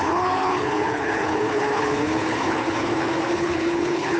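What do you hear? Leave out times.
A pack of TQ midget race cars racing past on a dirt speedway, many engines at once, their overlapping notes rising and falling as the drivers work the throttle through the bend.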